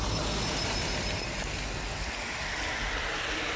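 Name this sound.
car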